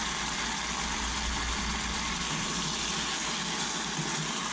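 Ground beef frying in a saucepan: a steady sizzle that does not break.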